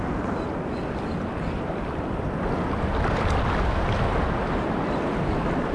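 Wind on the microphone over sea waves washing on a rocky shore: a steady rushing noise that swells a little about two and a half seconds in.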